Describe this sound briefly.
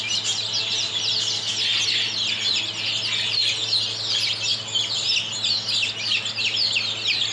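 A flock of two-week-old baby chicks peeping constantly, many short high-pitched calls overlapping without a break. A steady low hum runs underneath.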